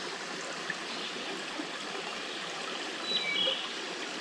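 Small mountain creek running over rocks: a steady rush of flowing water, with a brief high tone about three seconds in.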